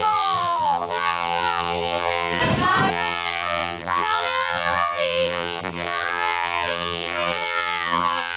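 A classroom full of young children shouting and chattering excitedly all at once, many high voices overlapping without a break.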